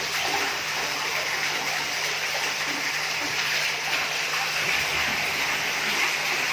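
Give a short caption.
Running water splashing and trickling steadily into a fish pond, over a faint steady low hum.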